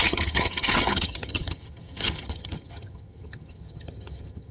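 Foil wrapper of a Panini Certified football card pack being torn open and crinkled, loudest for about the first second, then fading to softer rustling as the cards are handled.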